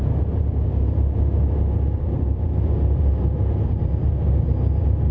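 A passenger ferry's engines running steadily at cruising speed, a constant low drone under the rush of its wake.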